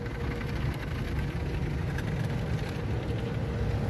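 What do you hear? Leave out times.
Tunnel car wash equipment heard from inside the car: water spray and wash brushes working over the body.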